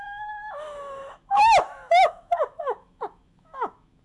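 A woman's high-pitched, squealing laughter: a held high note, then two loud shrieks and a run of shorter cries, each falling in pitch.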